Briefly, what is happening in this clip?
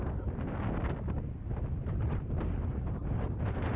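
Heavy wind buffeting a helmet-mounted camera's microphone on a fast mountain-bike descent, a steady low rumble with tyre noise and frequent short jolts from the rough dirt track.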